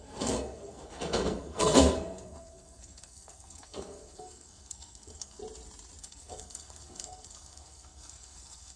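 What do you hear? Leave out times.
Irregular knocks, clinks and rummaging as cookware, utensils and cabinet contents are handled in a small camper kitchen.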